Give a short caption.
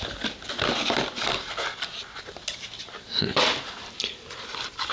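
Snug cardboard lid of a trading-card box being worked loose and slid off: scattered light taps and dry rubbing scrapes of cardboard on cardboard.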